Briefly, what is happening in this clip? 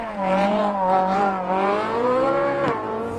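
Straight-piped Ferrari 458 Italia's 4.5-litre naturally aspirated V8 held at high revs, the pitch wavering up and down as the rear tyres spin in a powerslide.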